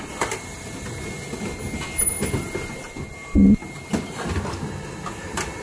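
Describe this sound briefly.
Fully automatic N95 cup mask machine running.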